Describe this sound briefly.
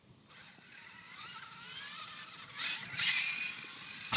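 Brushless Losi LST 2 RC monster truck driving on loose sand and dirt in bursts of throttle, with scattered sharp hits, and people talking at times.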